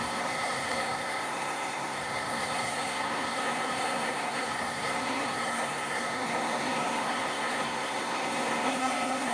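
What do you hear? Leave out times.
Handheld craft heat tool blowing hot air steadily with a constant whine, drying wet aqua pigment on watercolour paper.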